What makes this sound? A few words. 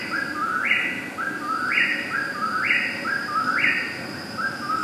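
whip-poor-will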